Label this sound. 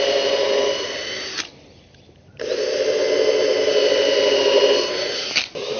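drill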